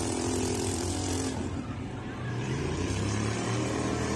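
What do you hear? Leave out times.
Several small riding lawn-tractor engines running together and revving, their pitches rising and falling.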